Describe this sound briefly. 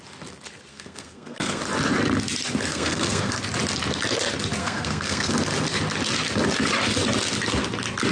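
Plastic courier mailer bag crinkling and crackling as it is cut with scissors and pulled open to get the shoebox out.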